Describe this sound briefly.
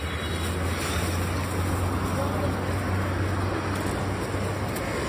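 Road traffic.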